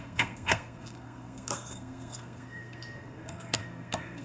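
Small, sharp metal clicks and ticks of a precision screwdriver working the tiny screws on a phone's internal metal bracket, a few quick ones in the first second, one alone in the middle and several more near the end, over a steady low hum.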